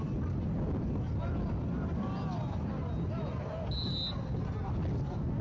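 Wind rumbling on the microphone over distant shouting voices of players and spectators at a football field, with a short, high referee's whistle blast about four seconds in.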